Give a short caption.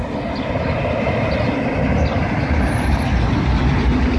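Motor vehicle engine rumble growing steadily louder as it approaches.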